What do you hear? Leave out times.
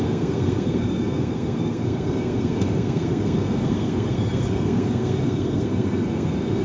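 Steady cabin drone of an ATR turboprop airliner in flight, heard from a window seat beside the engine: a low, even propeller hum over engine and airflow rush.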